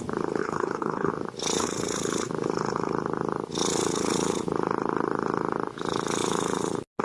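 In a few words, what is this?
cat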